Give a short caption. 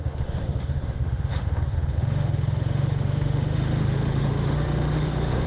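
An old motorcycle's engine running steadily with a low throb as the bike rides along uphill.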